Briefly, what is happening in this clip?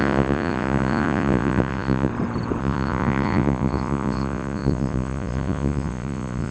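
Lancair Legacy single-engine propeller plane at full takeoff power.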